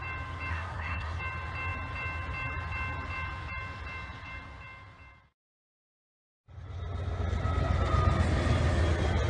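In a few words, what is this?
train horn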